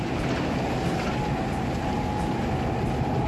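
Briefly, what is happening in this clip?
Tractor and combine harvester engines running steadily at close range.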